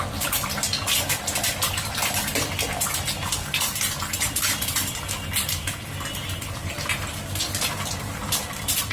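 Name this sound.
frying eggs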